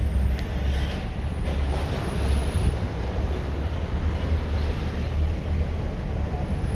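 Steady low rumble of a car heard from inside its cabin as it drives slowly through heavy traffic.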